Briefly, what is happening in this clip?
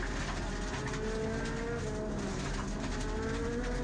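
Mitsubishi Mirage Cyborg RS rally car's MIVEC four-cylinder engine at full throttle, heard from inside the cabin, its pitch climbing through the gears again and again. Gravel and stones strike the underbody.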